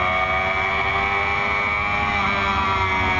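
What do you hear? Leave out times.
Honda CBR600RR's inline-four engine at track speed, heard from the rider's seat.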